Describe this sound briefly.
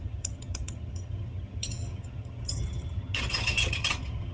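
Small stainless steel toy pots, plates and cups clinking and rattling as they are handled and set down on a concrete floor. The clinks come in a few short clusters.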